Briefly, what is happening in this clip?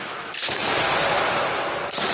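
Kendo bout in a large hall: a quick run of faint clacks.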